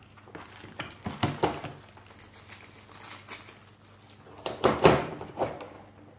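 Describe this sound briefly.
Handling noise: knocks and rattles of a power tool and accessories in a hard plastic carry case, and a plastic bag crinkling around a metal keyed drill chuck.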